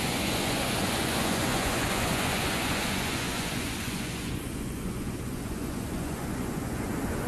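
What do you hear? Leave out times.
Ocean surf breaking and washing up a beach, a steady rushing noise.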